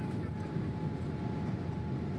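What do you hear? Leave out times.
Cabin noise of a Boeing 787-8 Dreamliner on the ground, heard from an economy seat behind the wing: a steady engine and airframe rumble from its Rolls-Royce Trent 1000 engines.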